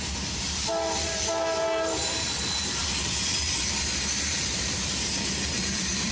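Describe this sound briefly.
Norfolk Southern freight train's diesel locomotive sounding its multi-note horn for the grade crossing: a brief blast.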